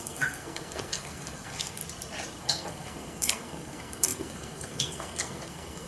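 Noodles being slurped up off a fork and chewed: a scatter of short, wet smacks and clicks.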